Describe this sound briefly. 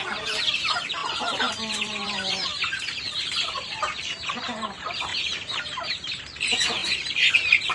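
A flock of chickens feeding: chicks peeping and hens clucking in a continuous high-pitched chatter, with a few louder calls.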